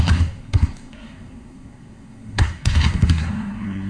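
Typing on a computer keyboard: a quick run of keystrokes at the start, a pause, then a second run about two and a half seconds in.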